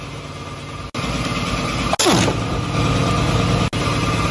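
Pneumatic impact wrench, on the driveshaft flange bolts, blipped briefly about two seconds in, its whine falling quickly as the air motor winds down. A lower steady mechanical hum runs underneath.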